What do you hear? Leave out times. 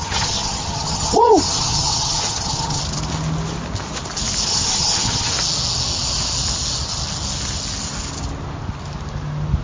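Western diamondback rattlesnake buzzing its rattle while pinned under a stick, a defensive warning.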